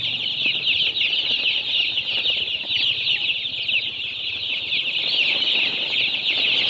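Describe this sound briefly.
A large flock of baby chicks peeping all at once.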